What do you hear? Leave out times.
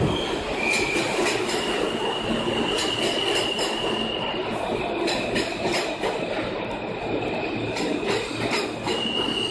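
A J subway train pulling into an underground station and rolling past along the platform.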